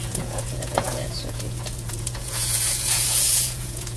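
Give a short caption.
Pancake batter sizzling in a hot nonstick frying pan.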